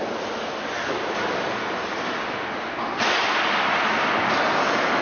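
Ice hockey play: skate blades scraping the ice and sticks clacking, growing suddenly louder about two and a half seconds in, with a low thud near the end.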